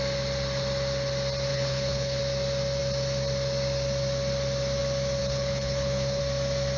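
Truck-mounted Martignani air-blast sprayer running and blowing a larvicide mist: a steady high whine from the blower over the low drone of the truck's engine.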